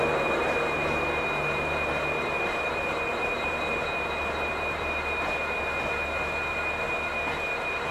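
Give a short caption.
Diesel locomotive and train on the tracks: a low engine throb and a steady high whine run throughout.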